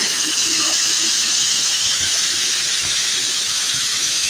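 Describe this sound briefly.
Steady rushing of river water.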